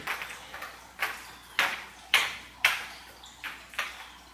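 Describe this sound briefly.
A series of light, irregular clicks and taps, some with a short ring.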